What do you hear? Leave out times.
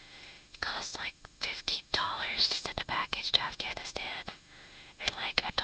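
A person whispering in short phrases with brief pauses between them.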